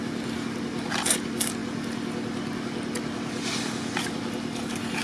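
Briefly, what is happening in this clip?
An engine running steadily at a constant pitch.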